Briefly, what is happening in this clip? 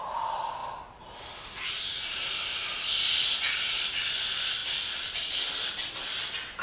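A man hissing and blowing through his mouth.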